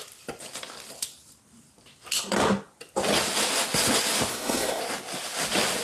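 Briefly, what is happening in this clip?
Crumpled paper and plastic packing rustling, crinkling and tearing as it is pulled out of a cardboard shipping box.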